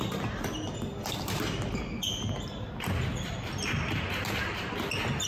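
Badminton rally: repeated sharp racket hits on the shuttlecock and court shoes squeaking on the floor.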